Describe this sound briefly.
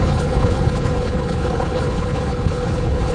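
Car engine idling, heard from inside the cabin: a steady low rumble with a constant hum over it.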